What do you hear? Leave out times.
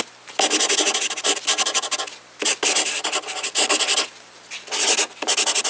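Writing on paper.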